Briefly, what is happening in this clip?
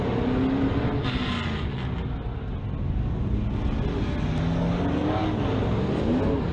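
Sportsman-class stock car engine heard onboard, revving up and down as the car pulls out onto the oval.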